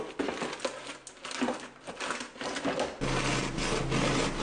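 Aluminium foil crinkling and rustling as hands press and fold it over a cake in an air fryer basket, in irregular crackles. About three seconds in, this gives way to a steady low hum.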